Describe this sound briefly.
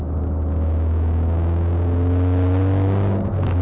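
The engine of a Mitsubishi Lancer Evolution X, a turbocharged four-cylinder, droning steadily as heard inside the cabin while driving.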